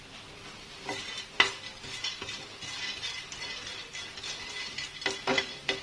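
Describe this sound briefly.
A spoon stirs sunflower seeds around a black kadai as they roast, scraping and tapping against the pan.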